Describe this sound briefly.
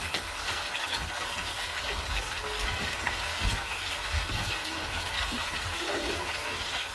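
A milky mixture simmering in a frying pan on an electric stove, a steady crackling hiss of small bubbles as it cooks down toward browning for a topping.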